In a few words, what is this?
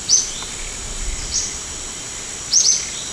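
bird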